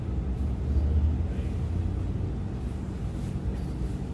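A steady low rumbling hum, swelling briefly about a second in.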